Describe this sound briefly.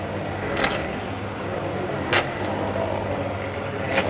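Hand-held immersion blender running steadily while pureeing carrot soup in a stainless steel saucepan.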